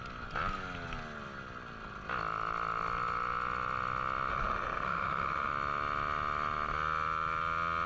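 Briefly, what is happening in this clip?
Ported two-stroke motorized-bicycle engine under way.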